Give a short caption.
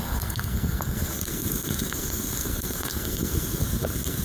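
Wood campfire of burning logs crackling.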